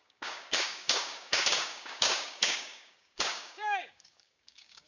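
Pistol shots from two shooters firing at targets: about eight sharp reports in quick, uneven succession over the first three and a half seconds. A brief pitched sound that rises and falls comes right after, followed by faint clicks.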